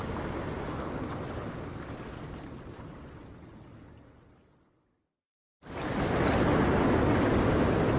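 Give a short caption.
Wind on the microphone and the wash of the sea, with small fishing boats running past at speed and throwing a wake.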